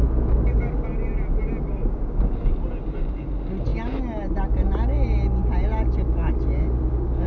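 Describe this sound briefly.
Car engine and road noise heard inside the cabin while driving.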